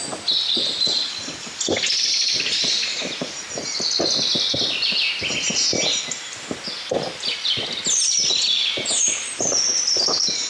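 Several woodland birds singing and calling over one another with high chirps and trills. Faint irregular ticks and taps sound underneath.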